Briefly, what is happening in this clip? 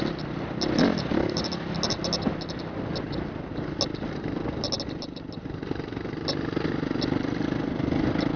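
Off-road motorcycle engine running while riding a dirt track, its pitch rising and falling with the throttle, with frequent rattles and clicks from the bike over rough ground.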